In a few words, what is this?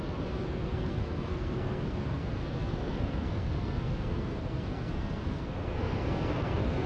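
wind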